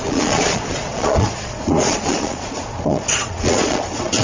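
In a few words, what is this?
spray can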